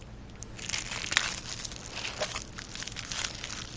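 Thin clear plastic wrapping crinkling in the hands as a metal cake-decorating piping tip is unwrapped, starting about a second in, faint and crackly.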